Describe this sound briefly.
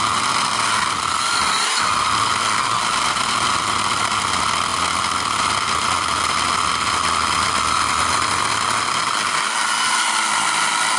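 Craftsman V20 10-inch cordless (20-volt battery) chainsaw running under load with a steady whine, its chain biting slowly into a very hard old hardwood stump, cutting, though not very much, 'like cutting through concrete'.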